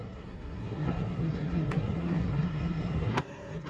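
Wind and sea noise aboard a sailing catamaran in strong wind and rough seas, with a steady low hum under it from about a second in. A sharp knock sounds near the end.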